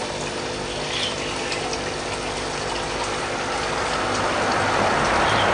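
Steady trickling, splashing water that grows louder toward the end.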